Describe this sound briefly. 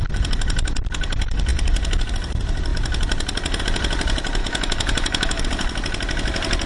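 Single-cylinder Kubota diesel engines of two-wheel walking tractors running under load, a rapid, even chugging of exhaust beats, as they haul trailers through deep paddy mud and water.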